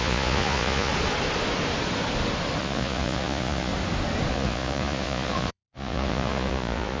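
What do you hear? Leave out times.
Krka waterfalls.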